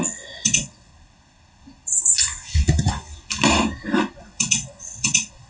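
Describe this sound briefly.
Typing on a computer keyboard.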